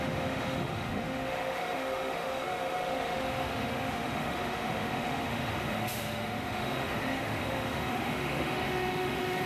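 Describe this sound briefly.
Heavy diesel machinery of a concrete pour, the concrete pump truck and ready-mix mixer trucks, running steadily with a loud, constant whine.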